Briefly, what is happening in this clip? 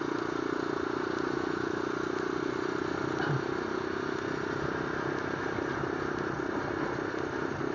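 Supermoto motorcycle engine running steadily while being ridden along the road.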